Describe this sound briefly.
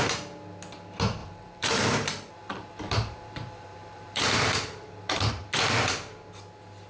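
HiKOKI cordless nailer firing about a dozen nails into a plywood jig, sharp clacks in quick runs.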